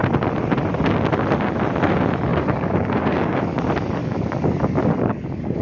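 Strong onshore wind buffeting the microphone in gusts, over heavy surf breaking on the beach.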